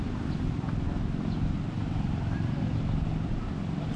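Wind buffeting the microphone in a steady low rumble, over the hiss of small waves washing onto a sandy beach.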